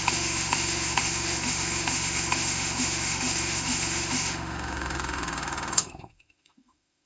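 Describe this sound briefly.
Model horizontal steam engine with a sleeve piston valve running.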